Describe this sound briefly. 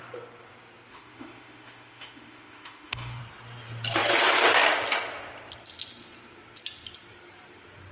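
Marbles rolling down wooden marble-run tracks, clicking and knocking against the wood.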